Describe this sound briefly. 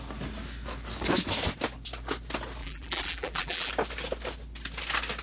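Cardboard packing and plastic wrap being handled as a box is unpacked.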